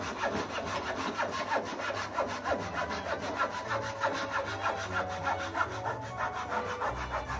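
Japanese hand saw cutting through a wooden block in quick, even back-and-forth strokes.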